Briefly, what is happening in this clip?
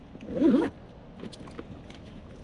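Outdoor ambience of someone wading out of shallow water and moving about on a muddy bank: water swishing, wind on the microphone and scattered clicks of gear being handled.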